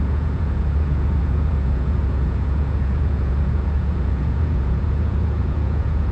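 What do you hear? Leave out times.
Steady low hum and rumble with an even hiss above it, unchanging in level.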